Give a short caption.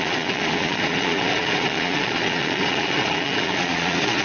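Engine of an AUSA M150MC multiservice truck running steadily at a constant speed.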